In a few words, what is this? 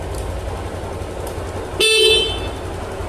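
scooter horn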